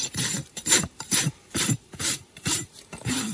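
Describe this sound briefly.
Farrier's rasp filing a horse's hoof wall in quick, repeated strokes while the hoof is being trimmed.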